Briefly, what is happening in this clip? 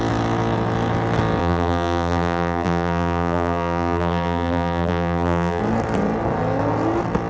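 Drift cars' engines revving again and again, rising in pitch, with tyres squealing as the cars slide.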